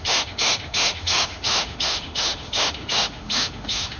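Plastic trigger spray bottle pumped rapidly, giving short hissing squirts of cleaner at about three a second in an even rhythm.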